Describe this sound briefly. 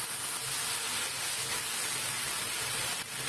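Marinated beef sizzling steadily in a hot ridged grill pan, with scattered clicks and scrapes of a cooking utensil turning and spreading the meat.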